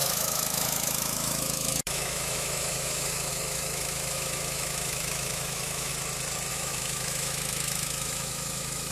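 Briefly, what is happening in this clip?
Single-cylinder four-stroke Loncin 352 cc engine of a DAKR Panter FD3 ECO walk-behind tractor running steadily, driving an M121 twin-rotor mulcher through grass.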